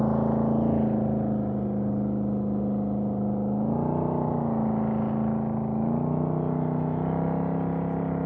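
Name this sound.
engine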